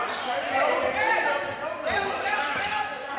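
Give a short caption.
Basketball game in a gym: a ball dribbling on the hardwood court under continuous indistinct shouting and talking from players and spectators, echoing in the hall.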